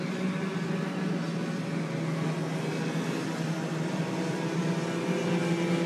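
Racing moped engines running on the track, a steady drone made of more than one engine pitch at once.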